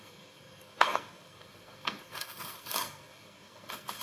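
Small spoon scraping the soft flesh out of split drumstick (moringa) pod pieces on a plastic chopping board: a sharp click about a second in, then short bursts of quick scraping strokes.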